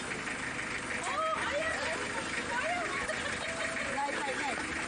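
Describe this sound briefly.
Several people's voices talking and calling out over the steady hum of a small pickup truck's engine idling.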